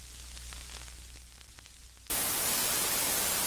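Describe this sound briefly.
Television static. A low hum with faint crackles.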